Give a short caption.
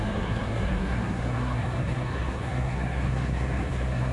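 A diesel multiple-unit train's engines droning as it rolls slowly into the platform.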